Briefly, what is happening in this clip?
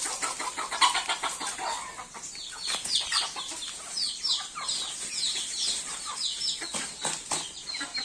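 A flock of free-ranging chickens and roosters clucking, with many short high chirps throughout.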